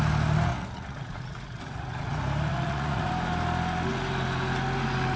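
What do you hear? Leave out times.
Kubota farm tractor's diesel engine working under load as it pushes soil with a front dozer blade.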